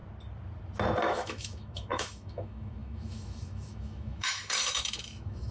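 Kitchen utensils clattering: a few separate knocks and clinks as a spoon, a glass bottle and a ceramic bowl are set down and handled. The loudest knocks come about half a second in and again around four seconds in.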